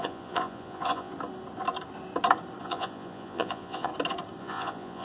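Irregular small metallic clicks and ticks, a dozen or so, from the Othermill desktop CNC mill's spindle collet and its changing wrenches being worked by hand to change a broken end mill bit. The loudest click comes about halfway through.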